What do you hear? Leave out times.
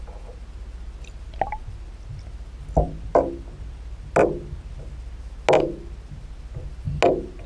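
Soft plastic lure on a jig hook splashing into a tub of water and being jigged, heard through an underwater camera housing.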